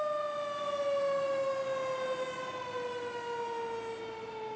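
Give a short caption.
Mechanical siren on a 2017 Pierce Velocity tower ladder fire truck, running on an emergency response.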